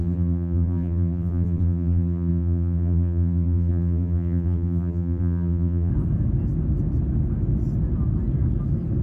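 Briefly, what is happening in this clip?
Steady low roar of engine and airflow noise heard inside the cabin of an Airbus A330-243 climbing after take-off, from its Rolls-Royce Trent 700 engines at climb power. It holds level with no change in pitch.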